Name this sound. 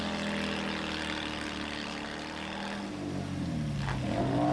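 car engine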